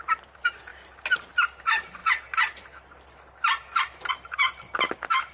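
Wooden box turkey call worked by hand, giving two runs of short, sharp yelps with a pause between them, imitating a young turkey.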